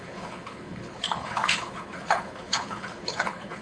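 Typing on a computer keyboard: a run of irregular key clicks starting about a second in and stopping shortly before the end.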